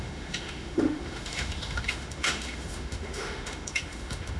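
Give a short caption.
Metal spoon tapping and picking at the shell of a balut (fertilized duck egg).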